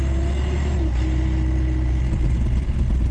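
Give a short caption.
Tractor engine running steadily, heard from inside the cab while clearing snow.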